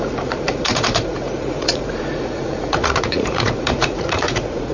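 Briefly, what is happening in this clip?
Computer keyboard typing: clusters of quick keystrokes in short irregular bursts with pauses between them.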